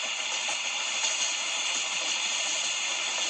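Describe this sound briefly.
A steady, even hiss with a few faint constant tones and no distinct events.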